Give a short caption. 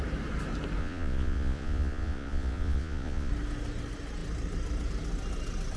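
City street traffic: cars driving past close by, with a steady low rumble of engines and tyres.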